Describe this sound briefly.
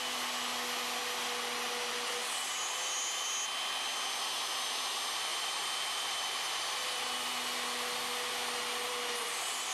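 CNC router spindle running at 16,000 RPM with a 1/8-inch end mill cutting a metal sheet: a steady high whine.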